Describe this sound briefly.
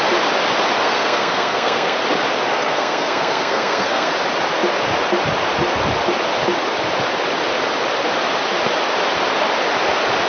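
Steady rushing of the Little Firehole River, with a few soft low bumps.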